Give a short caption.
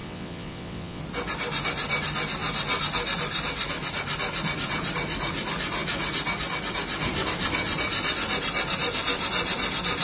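Tanto blade's kissaki being ground flat on a wet whetstone to shape the yokote.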